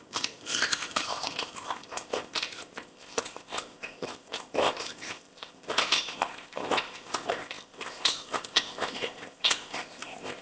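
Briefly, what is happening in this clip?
Close-miked chewing and biting of fried chicken and biryani rice: wet mouth sounds and crunching in quick, irregular clicks.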